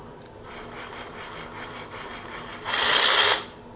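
Ryobi One+ 18V cordless reciprocating saw run free in the air on its variable-speed trigger. A light squeeze from about half a second in runs the motor quietly with a high whine. About three seconds in, a harder squeeze gives a much louder burst of the reciprocating blade for about half a second, then it stops.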